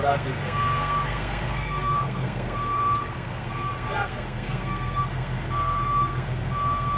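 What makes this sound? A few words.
reversing alarm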